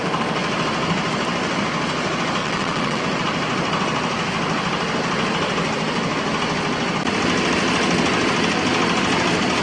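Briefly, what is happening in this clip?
8 hp diesel engine running steadily as it drives a peanut-shelling machine, with the rattle of the machine at work.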